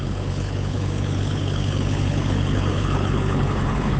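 Engine idling steadily, a low even hum growing slightly louder toward the end.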